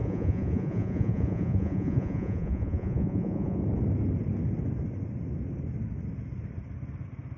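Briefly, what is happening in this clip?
Motorcycle engine running with road and wind noise as it rides along.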